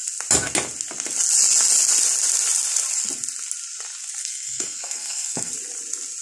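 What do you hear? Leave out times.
An egg frying in a small non-stick frying pan.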